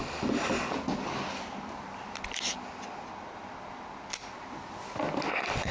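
Cardboard DVD box set being handled and opened, its panels folding open: scattered cardboard rustles and scrapes, a few light clicks, and one sharp click a little past the middle.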